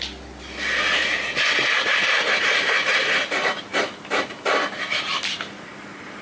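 A bare hand rubbing back and forth over the rough, unsanded face of a plywood board. The quick scraping strokes come about three or four a second, start about half a second in, and die away a second or so before the end.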